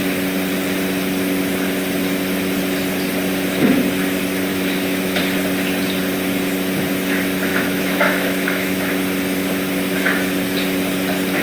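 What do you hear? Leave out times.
Steady low machine hum made of a few level tones, with scattered short clicks and taps from kittens eating at their food bowls and moving about.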